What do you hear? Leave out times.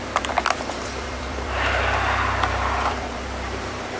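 Handling noise from a hand-held camera being moved around.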